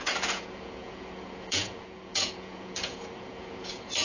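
A hammer striking seized steel spokes in an aluminium bicycle rim: a series of sharp metallic knocks, irregularly spaced, each ringing briefly. A steady low hum runs underneath.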